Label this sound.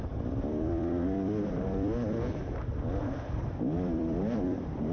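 dirt bike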